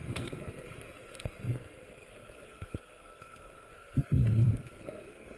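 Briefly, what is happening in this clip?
Water sloshing and splashing against an underwater camera near the surface, with crackling clicks early on and muffled low thumps.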